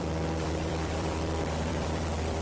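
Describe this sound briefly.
Cessna Skyhawk's piston engine and propeller running steadily at climb power just after take-off, heard inside the cabin as a loud, even drone with a deep hum.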